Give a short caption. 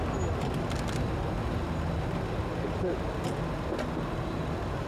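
Car engine starting.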